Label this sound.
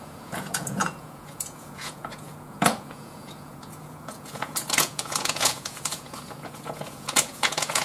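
chopsticks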